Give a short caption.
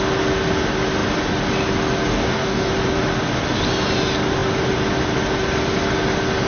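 Steady hum of factory machinery, with a low held tone under an even whoosh; no distinct drill bursts stand out.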